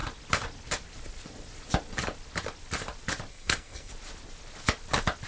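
A deck of tarot cards being shuffled by hand overhand-style: a faint, irregular run of soft card clicks and slaps, about two to three a second.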